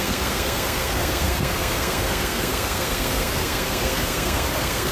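Loud, steady hiss-like noise spread evenly from low to high pitches, starting abruptly, with a low rumble swelling briefly near the end.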